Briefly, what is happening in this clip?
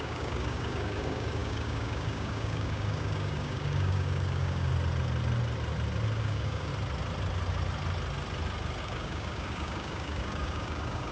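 Nissan Pathfinder engine idling with a steady low hum.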